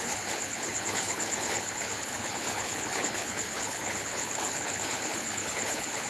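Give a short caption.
Steady night-time insect chorus: a high, continuous, finely pulsing trill over an even hiss, with no frog croaks.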